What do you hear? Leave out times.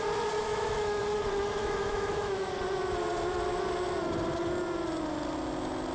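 The four brushless motors and propellers of a Lumenier QAV250 quadcopter whine steadily in flight, close up from a camera on the frame, over a rush of air.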